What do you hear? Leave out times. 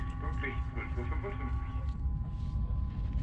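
Passenger train running, heard from inside the carriage.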